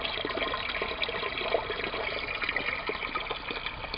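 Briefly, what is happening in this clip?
Water pouring steadily from a pump's return hose into a tank of water as it fills.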